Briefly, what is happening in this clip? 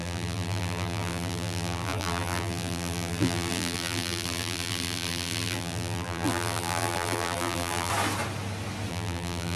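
Numatic Henry cylinder vacuum cleaner running as its hose works over a carpet.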